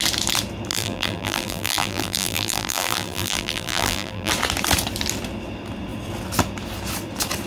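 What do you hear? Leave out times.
Plastic foil booster-pack wrapper crinkling and tearing as it is ripped open by hand.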